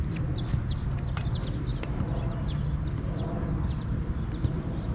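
Outdoor ambience: small birds chirping in short, repeated high notes over a low, steady rumble.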